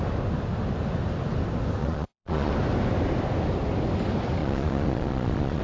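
Steady rush of white water pouring over a dam's spillway weir and churning downstream, with wind on the microphone. The sound cuts out completely for a moment about two seconds in, then resumes.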